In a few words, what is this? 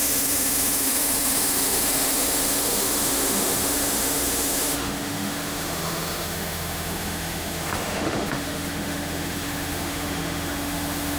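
carpet extractor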